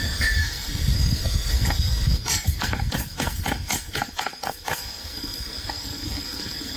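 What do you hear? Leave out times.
Cleaver chopping lemongrass on a wooden chopping board: a few scattered knocks.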